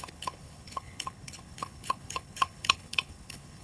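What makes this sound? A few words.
insects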